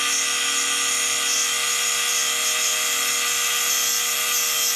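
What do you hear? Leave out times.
Vevor 7x12 mini lathe running under load as a twist drill in the tailstock chuck bores into the spinning workpiece: a steady motor and gear whine with a hissing cutting noise.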